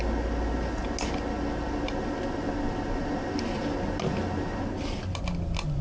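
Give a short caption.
Scattered clicks of a computer mouse and keyboard over a steady low hum.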